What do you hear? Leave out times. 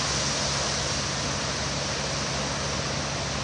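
Steady rush of floodwater pouring across a street from a flooded storm drain, with a low steady hum underneath.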